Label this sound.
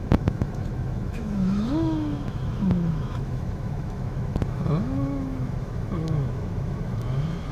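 human voice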